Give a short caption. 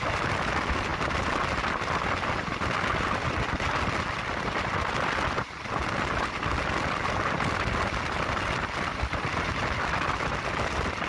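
Passenger train running along the track, heard from an open carriage window: a steady rush of wind and wheel-on-rail noise.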